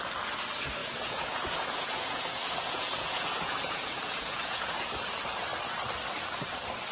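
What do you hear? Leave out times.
Steady rushing of a small waterfall, slowly fading, with a few faint scuffs of footsteps on the dirt trail.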